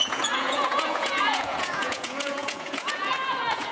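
Handball players calling and shouting to each other in a sports hall, over the knocks of the ball bouncing and of feet on the hall floor.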